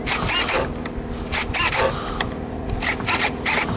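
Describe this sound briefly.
RC model servos whirring in several short bursts, the pitch rising and falling as they drive the Fw 190A's flaps and control surfaces to and fro during a preflight control check. A faint steady hum lies beneath.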